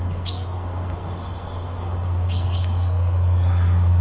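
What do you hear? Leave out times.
Wild birds calling over a steady low hum.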